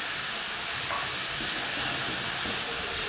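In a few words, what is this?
frying food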